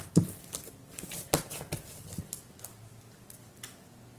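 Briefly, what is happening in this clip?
White slime with small beads mixed in, squished and pressed by hand, crackling and popping in a quick run of clicks.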